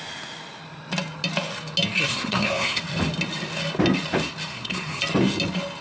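Wooden spatula stirring coffee beans in a terracotta roasting dish during hand roasting: the beans rattle and the spatula scrapes across the clay in repeated strokes, a few every second, starting about half a second in.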